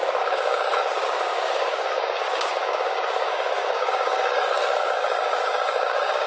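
JCB 3DX backhoe loader working as it loads soil into a tractor trolley: a steady rattling mechanical noise, thin with the low rumble missing, with a sharp knock at the start and another about two seconds in.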